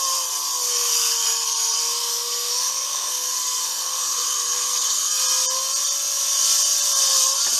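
Handheld circular saw cutting through old dimensional lumber, a loud steady whine whose pitch sags slightly under load. The cut finishes right at the end.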